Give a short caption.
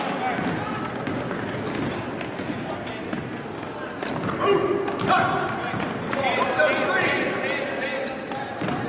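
Basketball game play on a hardwood gym floor: the ball bouncing, sneakers squeaking in short high chirps, and players and spectators calling out, all echoing in the hall.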